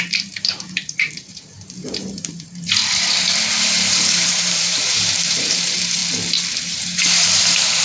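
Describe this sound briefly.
Tofu-and-egg batter fritters deep-frying in hot oil in a wok, sizzling and crackling, with a metal spatula clicking and scraping against the wok as the cooked batch is lifted out.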